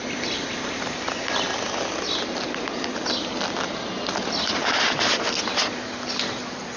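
Outdoor ambience with a few scattered footsteps of wedge-heeled ankle boots clicking on pavement, and a short rustle about four and a half seconds in.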